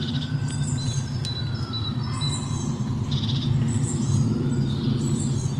Mile End, Colchester, Essex, UK - Noisy birds in Highwoods Country Park
Birds of various types being rather raucous in the woods. Best listened with headphones.